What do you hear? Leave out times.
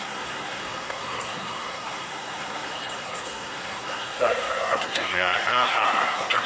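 Outdoor ambience.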